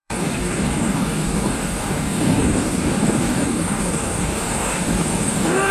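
Water gushing from an open spillway gate of a large dam and rushing down the riverbed below: a loud, steady rush of noise. Near the end a short pitched call rises and falls over it.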